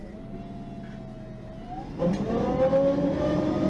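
Heard from inside the bus, the LPG engine of a MAN NG 273 M18 articulated city bus with a Voith automatic gearbox pulls the bus along. Its note rises, dips briefly about two seconds in, then comes in much louder and climbs slowly again as the bus accelerates.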